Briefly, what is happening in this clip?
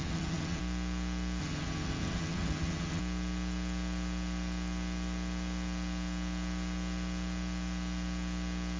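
Steady electrical mains hum with its overtones under a constant hiss, unchanging throughout; no other sound.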